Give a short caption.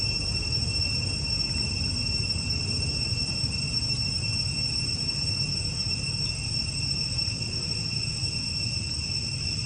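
Insects calling in a steady, unbroken high-pitched drone.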